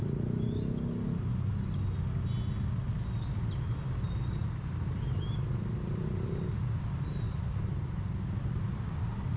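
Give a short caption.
Low steady rumble of an electric commuter train moving slowly, mixed with road traffic.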